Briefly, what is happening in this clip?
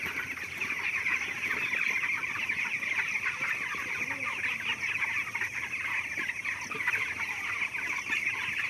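Dense, steady chorus of peeping from a large flock of 16-day-old broiler chicks.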